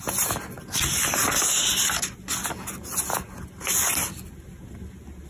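Paper pages of a picture book being turned and handled, giving a series of short rustles over a few seconds, the loudest about a second in.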